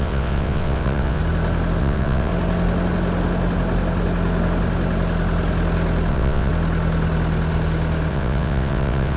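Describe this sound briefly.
An engine running steadily.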